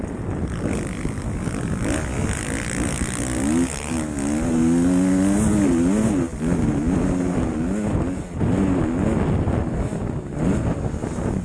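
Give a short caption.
Motocross bike engine revving hard and falling back again and again as the rider works the throttle and gears, heard close up from an onboard camera.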